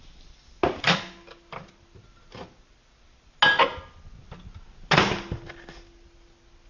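Small countertop microwave's door clicking open, a glass Pyrex measuring cup set down inside with a sharp clink, then the door shut with a loud thunk near the end.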